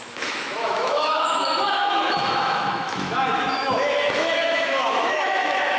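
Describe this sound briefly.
Futsal players shouting to one another during play, with the ball being kicked and bouncing on the hall floor.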